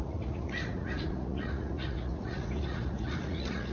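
A T20 Torx screwdriver backing a screw out of the UV unit's plastic mounting bracket, giving faint squeaks about twice a second as it is turned, over a low steady hum.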